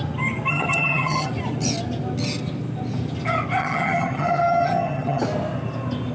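Rooster crowing twice, the second crow lower and longer than the first, over a steady low background hum.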